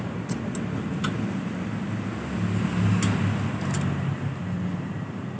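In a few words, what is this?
scooter engine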